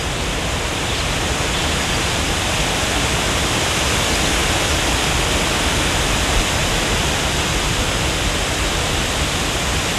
Tempelhofer Feld, Berlin, Deutschland - wind in poplar trees, church bells
place revisited on a hot summer day
(SD702, AT BP4025)
Berlin, Germany, 9 June 2014, 10:55